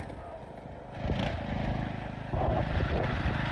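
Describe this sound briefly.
Riding lawn mower's small engine running as it drives over a dirt field, heard in short stretches that break off abruptly, with a few sharp knocks.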